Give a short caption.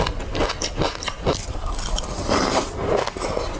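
Close-up chewing and crunching of a mouthful of food, with irregular wet clicks and crackles, and a spoon scooping food in a glass mug.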